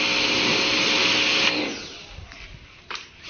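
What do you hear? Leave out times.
Pressure washer running while its water jet hisses over a spray drone, the motor and pump giving a steady whine.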